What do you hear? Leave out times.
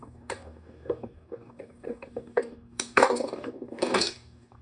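Power drill boring a pocket hole through a pocket-hole jig into a wooden board.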